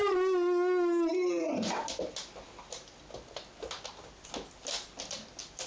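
An Alaskan malamute 'talking': one long call of about two seconds, held at a steady pitch with a slight waver and dropping at the end, the dog asking to go out. A run of short, sharp sounds follows.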